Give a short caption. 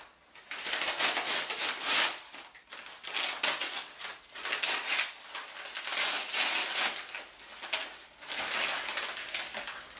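Brown kraft paper wrapping rustling and crinkling in irregular bursts as it is handled and pulled open around a potted plant.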